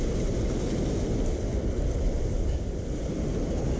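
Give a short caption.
Churning tailwater below a hydroelectric dam, a steady low roar of rushing water.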